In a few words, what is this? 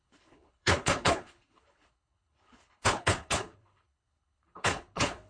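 welder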